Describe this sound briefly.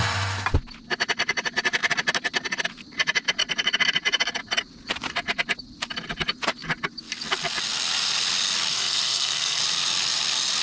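X2D benchtop mini mill running.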